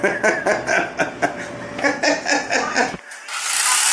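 A man laughing in two quick runs of short bursts. After a cut, a steady hissing noise sets in for the last second or so.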